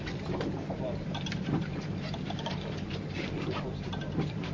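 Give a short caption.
Boat engine running steadily.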